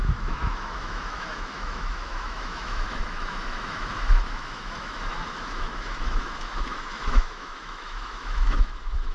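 Sea surf washing through a rocky gutter, a steady rushing hiss, with wind buffeting and handling thumps on a body-worn camera's microphone and one sharp knock about three-quarters of the way through.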